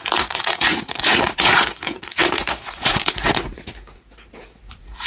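Foil wrapper of a Panini FIFA 365 trading card packet being torn open and crinkled. A run of dense crackling lasts about four seconds, then only a few faint ticks follow.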